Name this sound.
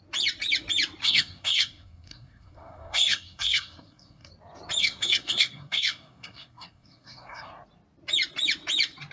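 parakeet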